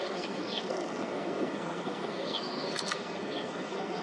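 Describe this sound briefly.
Small birds chirping repeatedly over a steady outdoor background hiss.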